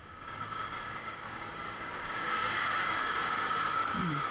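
Motorcycle riding noise: the bike's engine and wind on the bike-mounted camera, with a steady whine. It grows louder about halfway through as a large truck comes close alongside.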